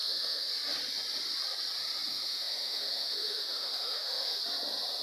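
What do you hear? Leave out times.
Waterfall pouring down onto rock, a steady hiss of falling water and spray.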